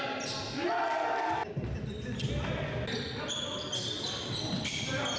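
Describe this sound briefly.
Basketball game in a gym: the ball bouncing on the hardwood court among indistinct shouting and chatter from players and spectators, echoing in the large hall.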